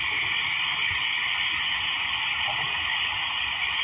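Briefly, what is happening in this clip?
A steady night chorus of frogs calling in a dense, continuous mass.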